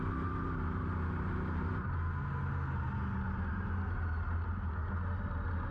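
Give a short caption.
GM 602 crate V8 of a dirt-track Sportsman modified running at moderate, fairly steady revs, its pitch rising and falling gently, heard from inside the open cockpit.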